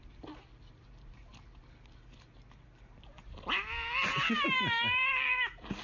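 Domestic cat yowling: quiet at first, then one loud, drawn-out wail of about two seconds a little past halfway, and a shorter rising-and-falling meow at the end. The cat is grabbing at a lickable squeeze-tube treat held out to it.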